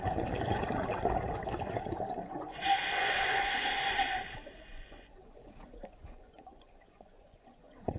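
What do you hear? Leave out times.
Scuba diver breathing through a regulator underwater.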